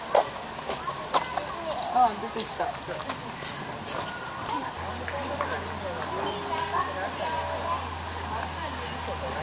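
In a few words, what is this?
plastic crate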